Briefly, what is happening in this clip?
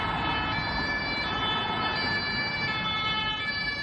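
German ambulance two-tone siren (Martinshorn) alternating steadily between a high and a low note.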